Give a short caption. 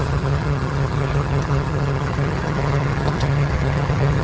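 Truck engine running steadily.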